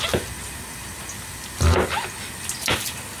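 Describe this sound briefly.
Kitchen knife cutting through oyster mushrooms and knocking on a stainless steel counter.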